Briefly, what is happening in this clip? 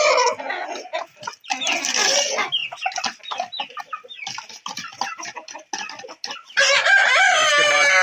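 Chickens clucking and calling while pecking grain from a feeder pan, with short clicks of beaks on the pan.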